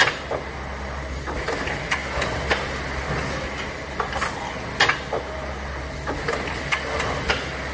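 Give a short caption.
Jeshdrill Z3XL dowel drilling and insertion machine running: a steady low hum under continuous mechanical clatter.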